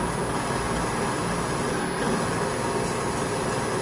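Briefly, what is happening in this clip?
Bench drill running steadily as a small twist drill cuts into the soft copper of a boiler barrel, with a few brief high scratches late on as the bit cuts and throws copper swarf.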